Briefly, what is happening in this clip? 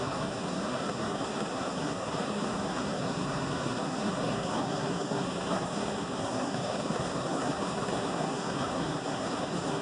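Helicopter hovering, its rotor and engine running steadily, over the continuous rush of a flash flood tearing through a rocky canyon.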